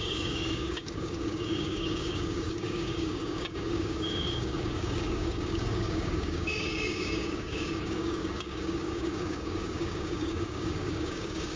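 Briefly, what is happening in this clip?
Busy street ambience: steady traffic noise with several short vehicle horn toots.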